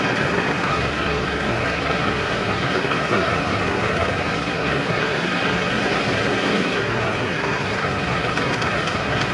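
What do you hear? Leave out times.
LS compact tractor's diesel engine idling steadily.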